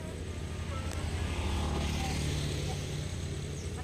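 A motor vehicle passing on the road, its low engine rumble swelling to a peak about halfway through and then easing off. A single sharp click about a second in.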